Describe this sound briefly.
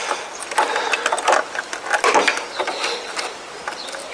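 Small metal clicks and knocks of hand tools as a screwdriver undoes the pivot bolt of a motorcycle clutch lever on the handlebar.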